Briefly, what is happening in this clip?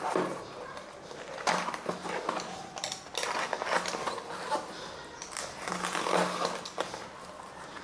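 A cardboard box being opened with a box cutter: faint, scattered scrapes of the blade through packing tape and rustles and crinkles of the cardboard flaps being handled.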